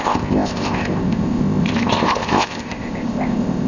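Carp splashing in shallow water as it is held by hand at the water's edge, with short splashes near the start and again about two seconds in, over a steady low hum.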